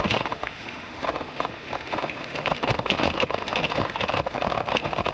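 E-bike riding over a bumpy dirt trail: a dense, irregular run of rattles and knocks from the bike and its tyres on the rough ground.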